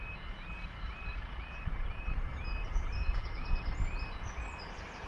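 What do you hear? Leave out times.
Level-crossing warning alarm sounding a two-tone warble that repeats steadily while the barriers lower.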